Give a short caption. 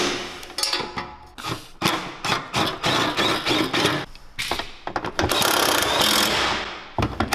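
Cordless impact wrench hammering on exhaust bolts, in several bursts of rapid rattling.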